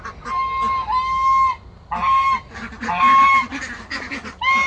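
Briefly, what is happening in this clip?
Domestic geese honking.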